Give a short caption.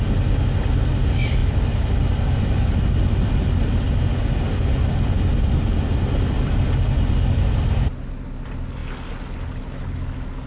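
Sailboat's engine running steadily under way, a low drone, with the boat motoring across flat calm water.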